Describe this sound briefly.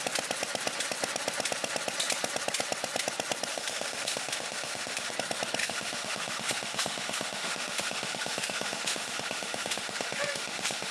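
Rider-Ericsson hot-air pumping engine running steadily, its mechanism and pump beating out a fast, even, unbroken rhythmic clatter.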